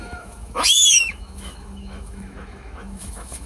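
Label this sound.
lynx kitten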